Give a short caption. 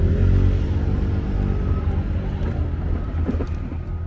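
Small 50cc scooter engine running while riding, with heavy wind noise on the microphone and the engine pitch rising and falling.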